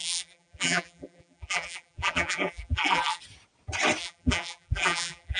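Felt-tip marker writing on paper: a dozen or so short, separate strokes as the matrix entries and two straight determinant bars are drawn.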